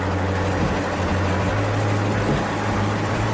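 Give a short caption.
Mercedes-Benz diesel engine of a 350 kVA generator set running steadily during a performance test, a loud, even mechanical noise.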